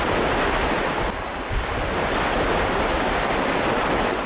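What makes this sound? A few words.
ocean waves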